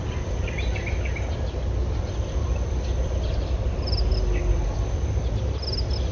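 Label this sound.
insect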